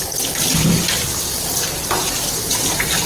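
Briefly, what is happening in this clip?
Water running and splashing in a sink, as when cut fish is rinsed, with irregular thuds and knocks against the sink or board.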